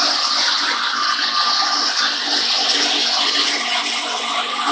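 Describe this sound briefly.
Spade drill cutting into a metal plate spinning in a Warner & Swasey turret lathe, drowned in flood coolant: a steady splashing, spraying hiss of coolant and cutting, with a steady low hum under it.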